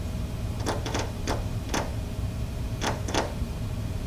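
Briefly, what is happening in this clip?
American goldfinch tapping at the window glass from outside: about a dozen sharp taps in irregular clusters, single or two or three in quick succession. The uploader takes it for the bird fighting its own reflection.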